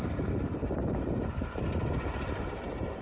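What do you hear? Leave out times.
Helicopter flying past low.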